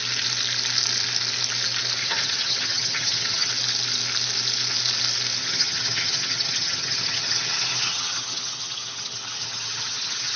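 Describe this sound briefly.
Beef rump roast searing in beef tallow in a hot frying pan.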